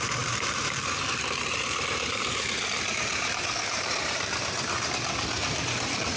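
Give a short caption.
Battery-powered plastic toy cars with gear-shaped wheels running across a tiled floor: a small electric motor whirring and plastic gears rattling without a break.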